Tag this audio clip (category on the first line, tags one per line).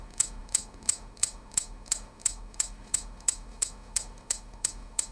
Sound effects > Objects / House appliances
away
Blue-brand
Blue-Snowball
clack
clock
continuous
fade
foley
newtons-cradle
tick
toy